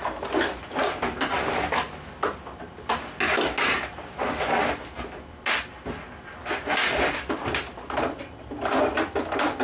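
Heavy woven fabric being handled and shifted by hand, rustling and rubbing, with scattered light clicks and knocks; the sewing machine is not running.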